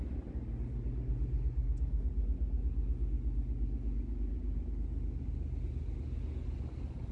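Heavy, steady low rumble of wind buffeting the microphone on the open deck of a ship under way at sea.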